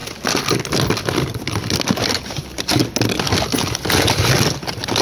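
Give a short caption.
Crinkling and rustling of plastic-packaged cosmetics being handled and rummaged through in a box, with irregular crackles and clicks. The sound pauses briefly a few times.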